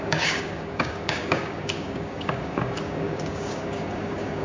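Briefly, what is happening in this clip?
Wooden chopsticks stirring and picking at noodles in a ceramic bowl: scattered light clicks and clinks against the bowl, with a few short scraping rubs.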